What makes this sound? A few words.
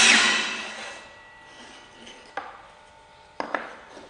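circular saw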